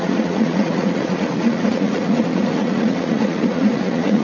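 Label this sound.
diesel engine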